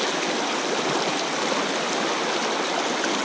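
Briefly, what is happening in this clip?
Fast water of a shallow, rocky river riffle rushing steadily.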